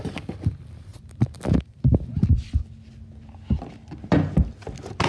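Handling noise of toy dolls being moved about on a toy bunk bed: scattered taps, rustles and a few sharper knocks, the loudest about two and a half seconds in and again around four and a half seconds.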